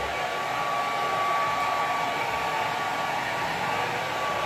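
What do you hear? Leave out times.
Handheld hair dryer running steadily, blowing air over a wet dog's coat: a constant rush of air with a thin steady whine.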